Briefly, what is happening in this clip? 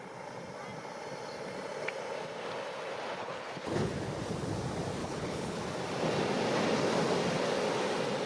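Ocean surf breaking on the shore.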